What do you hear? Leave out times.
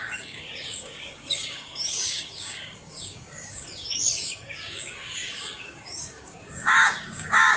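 Wild birds calling in woodland: many short chirps and whistles scattered throughout.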